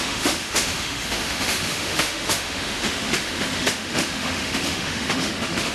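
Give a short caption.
Passenger train running at speed: the wheels clatter over rail joints in a fast, irregular clickety-clack over a steady rumble.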